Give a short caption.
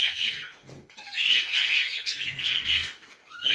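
Domestic canary singing, long high-pitched runs of rapid trills and rolls.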